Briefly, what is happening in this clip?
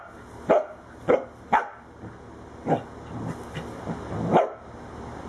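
Corgi barking in play: about sixteen short, sharp barks in irregular bunches.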